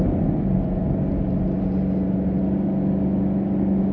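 Steady car noise heard inside the cabin: a low rumble with a constant hum.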